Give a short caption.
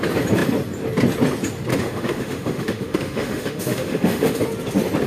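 Passenger train running, heard from an open coach doorway: a steady low rumble with irregular clattering of wheels over rail joints and points, while another train passes close alongside on the next track.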